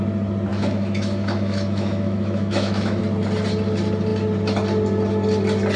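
Soft rustling and small clicks of hands pinning hair up with hairpins, over a steady low hum.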